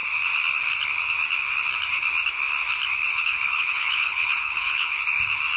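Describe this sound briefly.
Dense, steady chorus of many frogs calling at once, the calls overlapping into a continuous high-pitched trilling.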